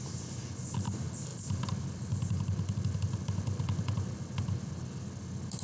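Typing on a computer keyboard: a run of quick, irregular key clicks for about five seconds, then it goes quiet near the end.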